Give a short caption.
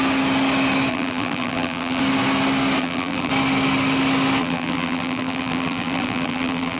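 Aircraft ground power unit's engine running at a constant speed, a loud steady hum on one unchanging pitch.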